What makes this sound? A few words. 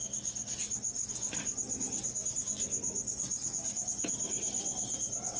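cricket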